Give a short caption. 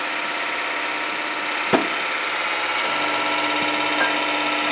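Firewood splitting machine running steadily while wood splits. Single sharp cracks come at intervals.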